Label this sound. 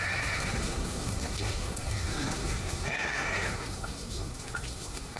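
sobbing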